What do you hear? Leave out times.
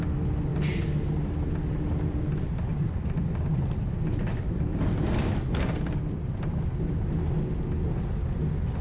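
Cabin noise of a city bus under way: a steady low drone and road rumble.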